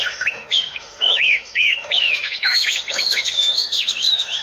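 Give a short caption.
Several caged songbirds chirping and singing at once, many quick high notes overlapping.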